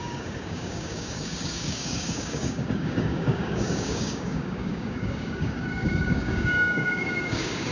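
NJ Transit passenger coaches rolling slowly past alongside the platform as the train brakes to a stop. The wheels rumble and rush on the rails, with patches of high hiss and a thin squeal from the wheels and brakes about five and a half to seven and a half seconds in.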